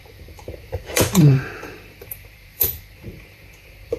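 Plastic clicks and handling of a wire plug being pressed and pulled off a coffee maker's control circuit board: a click with a short grunt of effort about a second in, and a sharp click near three seconds in.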